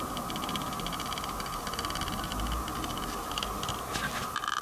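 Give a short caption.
Fine scenic scatter (tile grout and earth blend) being sprinkled onto a model canal bed.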